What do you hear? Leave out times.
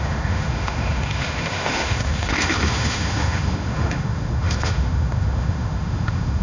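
Mountain bike ridden past on a dirt trail.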